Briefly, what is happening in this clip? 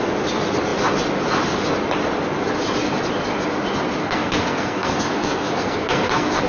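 Chalk writing on a blackboard: faint scratching strokes with scattered light taps as letters are formed, a few sharper taps among them.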